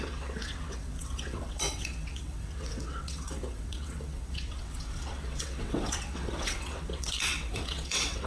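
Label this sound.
fork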